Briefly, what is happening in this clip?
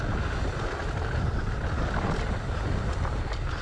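Wind rushing over a bike-mounted action camera's microphone together with knobbly mountain bike tyres rolling fast over packed dirt and loose gravel, the bike rattling and clattering over bumps.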